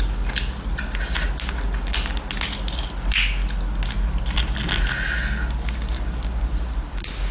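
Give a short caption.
Boiled spicy crayfish shells cracking and crunching as they are peeled apart by hand, in irregular sharp snaps, over a steady low hum.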